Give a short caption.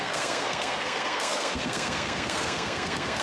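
Massed automatic fire from many machine guns on a firing line, shooting continuously as a dense, unbroken rattle of shots.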